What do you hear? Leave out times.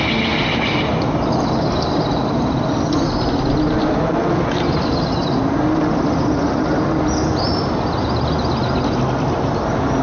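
Small songbirds singing short, rapid trills at several pitches.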